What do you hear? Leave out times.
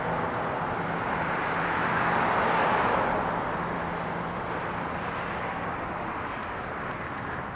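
Cars passing on a street: two swells of engine and tyre noise.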